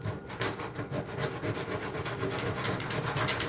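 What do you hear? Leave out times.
A small strip of painted plastic rubbed back and forth by hand on a sheet of sandpaper, a scratchy run of quick strokes as the paint is sanded off.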